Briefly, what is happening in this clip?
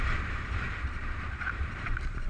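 Mountain bike rolling down a rough dirt singletrack, heard from a bike-mounted camera: wind buffeting the microphone and a steady low rumble of trail vibration, with clicks and rattles from the bike over bumps.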